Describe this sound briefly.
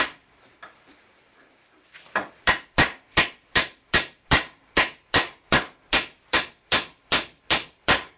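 Hammer tapping a new hinge pin into a 1967 Mustang's cast-steel lower door hinge.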